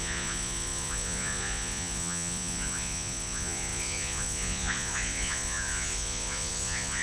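Many birds calling, with short chirps following one another every fraction of a second over a steady high-pitched whine.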